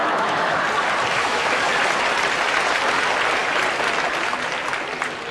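Studio audience applauding, starting suddenly and dying away near the end.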